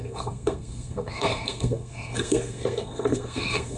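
Small plastic parts of a Kinder Joy toy figure clicking and tapping as they are pressed together by hand: a scatter of faint light clicks, the sharpest about two and a half seconds in.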